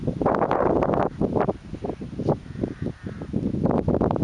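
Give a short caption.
Gusty wind buffeting the microphone.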